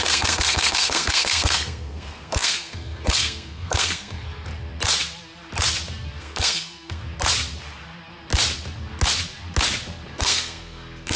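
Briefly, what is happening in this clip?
GSG 522 semi-automatic .22LR rifle firing.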